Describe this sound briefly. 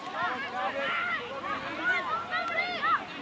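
Several high-pitched young voices shouting and calling over one another without clear words, as in the shouting of players and onlookers during a ruck in a schoolboy rugby match.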